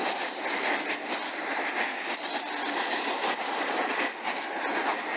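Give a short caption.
Intermodal freight train cars rolling past at speed: a steady rumble and rattle from the wheels, with rapid clicking as they run over the rails.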